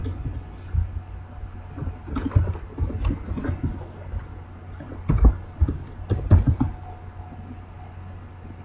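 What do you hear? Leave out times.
Computer keyboard being typed on in several short bursts of keystrokes with pauses between them, as a web address is entered.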